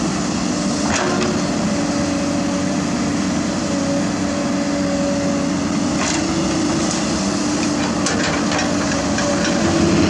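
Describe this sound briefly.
Heavy diesel engines of an excavator and a dump truck running steadily, with occasional sharp knocks and clatters.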